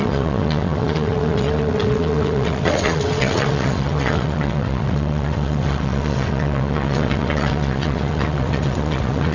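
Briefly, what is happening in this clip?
Amphibious excavator's diesel engine running steadily under working load, with a higher steady hum that drops out for a while and comes back as the boom works.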